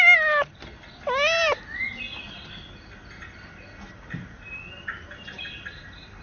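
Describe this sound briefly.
Kittens meowing over and over, about ten short high-pitched meows that each rise and fall in pitch.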